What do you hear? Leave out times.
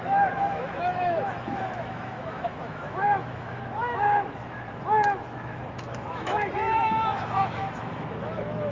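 Scattered shouts and calls of players and coaches across an outdoor lacrosse field, with a steady low hum underneath.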